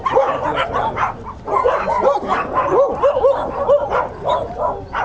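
Dog barking and yipping in quick succession, mixed with short whines that rise and fall in pitch, several each second.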